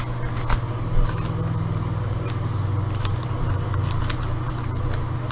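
Trading card handled and slid into a soft plastic penny sleeve: scattered light clicks and crinkles of thin plastic.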